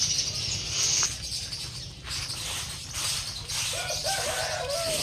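Soaked paddy rice grains rustling and pattering as they are scooped by hand off a plastic tarp and poured into a woven sack. A bird calls with a wavering note about three and a half seconds in.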